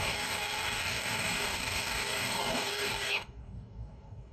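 Boshun 1065BL cordless drill driver running at high speed, driving a self-drilling screw into a steel profile. The motor's steady whine dips in pitch as the screw seats, then stops just before three and a half seconds in.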